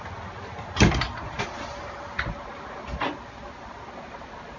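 A few scattered knocks and thuds, the loudest about a second in, over faint room noise.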